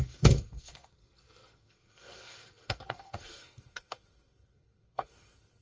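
Handling noises: a heavy thump near the start, then rustling and a few sharp clicks, with one more click near the end.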